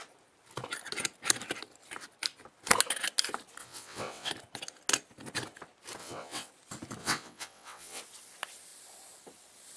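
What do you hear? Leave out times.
Metal tools clicking, clinking and scraping as a jaw gear puller is fitted and adjusted over the V-belt pulley on an old electric motor's shaft.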